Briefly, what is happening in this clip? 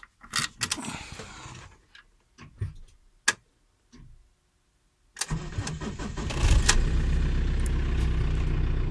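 Optare Alero minibus's diesel engine being started: a few scattered clicks and knocks.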